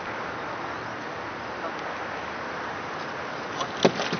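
A steady rushing background with a few sharp knocks about four seconds in, as a hooked fish is lifted in over the side of a small boat.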